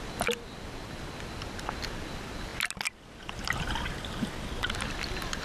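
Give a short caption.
Water sloshing and gurgling around a waterproof camera bobbing at the surface. Sharp splashy slaps come as it breaks the surface.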